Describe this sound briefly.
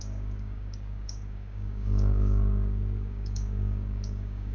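Scattered short clicks of a computer mouse and keyboard, about fifteen in all, over a steady low hum that swells a few times.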